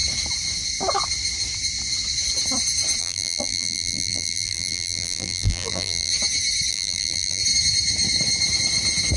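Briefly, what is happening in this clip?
A steady, high-pitched chorus of insects shrilling, with a fast pulsing texture, swelling and easing a little at times. A few sharp knocks stand out over it.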